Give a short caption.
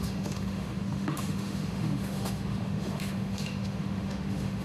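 Biting and chewing of large hoagie sandwiches, with scattered short mouth clicks and smacks, over a steady low hum.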